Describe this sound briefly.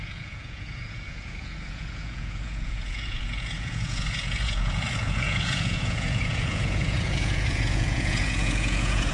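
Class 33 diesel-electric locomotive, with its Sulzer eight-cylinder diesel engine, working a passenger train past. The engine grows louder as the locomotive approaches and is loudest as it goes by. As the coaches roll past there are sharp wheel clicks, and the sound fades as the train moves away.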